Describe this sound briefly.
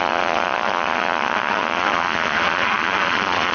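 North American SNJ-5 Texan's nine-cylinder Pratt & Whitney R-1340 radial engine and propeller droning as the plane manoeuvres.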